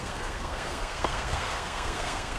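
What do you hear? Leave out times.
Wind buffeting the microphone over the steady rush of open-ocean water around a Leopard 45 sailing catamaran under way.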